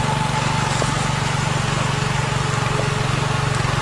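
Walk-behind tractor (motoblock) engine running steadily, a low even throb that neither rises nor falls.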